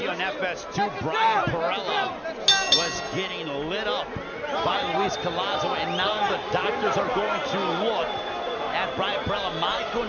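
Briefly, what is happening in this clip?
Indistinct voices and crowd noise in a boxing arena, many people talking over one another at once.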